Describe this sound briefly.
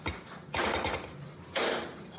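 Pieces of a stainless steel moka pot and a metal spoon handled by a capuchin monkey: irregular clinks, taps and knocks of metal on metal.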